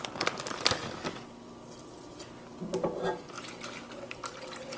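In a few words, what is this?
plastic bag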